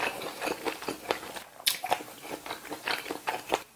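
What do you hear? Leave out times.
Close-miked eating: a person biting into and chewing sausage, rice and braised kimchi, with a steady stream of wet mouth smacks and small crunches and a few sharper clicks now and then.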